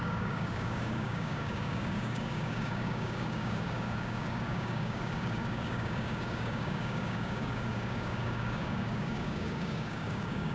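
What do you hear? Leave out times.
Universal U650 tractor's four-cylinder diesel running steadily under load, driving a tractor-mounted Zmaj-Zemun 223 corn picker through its PTO shaft as it takes in cornstalks. A steady high whine sits over the engine throughout.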